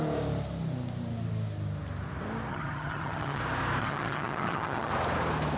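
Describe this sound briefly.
2002 Ford Falcon Pursuit 250 ute's V8 engine, driven hard as a rally car. It accelerates through the gears, its pitch climbing on each gear and dropping at every upshift, over several runs.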